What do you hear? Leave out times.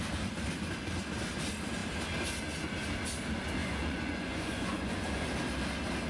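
Freight train passing close by, hauled by a VL10U twin-section electric locomotive.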